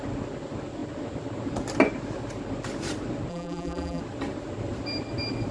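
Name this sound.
room hum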